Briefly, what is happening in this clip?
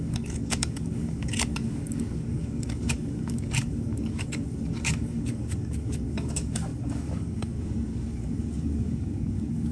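Hoof knife paring a horse's hoof sole and frog: many short, sharp scraping cuts at irregular intervals, over a steady low background rumble.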